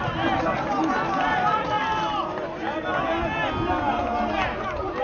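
Several men's voices shouting and calling out at once on an amateur football pitch, overlapping and unscripted, the players and onlookers reacting to the play.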